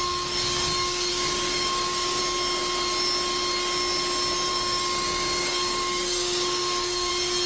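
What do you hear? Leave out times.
Makita 36-volt cordless leaf blower, run on two batteries, blowing at full speed: a steady fan whine over rushing air.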